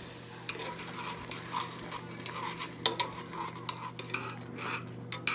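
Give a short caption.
A metal utensil stirring melting vegan cheese and cashew milk into a sauce in a small metal saucepan.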